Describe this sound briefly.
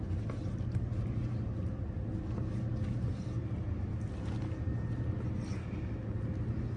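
Steady low machine hum, with a few faint clicks of a knife against the cutting board as beef liver is sliced.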